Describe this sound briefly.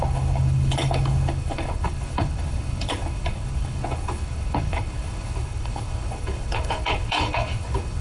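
Small metal clicks and clinks as a wrench, nuts and lock washers knock against the steel change gears of a power feeder's gearbox while the gear retaining nuts are loosened and taken off. They come at irregular intervals.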